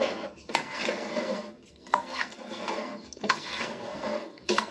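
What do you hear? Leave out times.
Metal utensils stirring and scraping against the side of a stainless steel pot while a chopped fish-and-vegetable salad is tossed.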